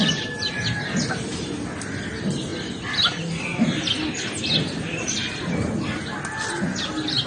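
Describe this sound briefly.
Aviary bird sounds: many short chirps and calls.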